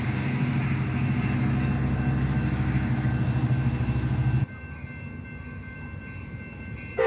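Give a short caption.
Passenger train running through the station: a short horn blast.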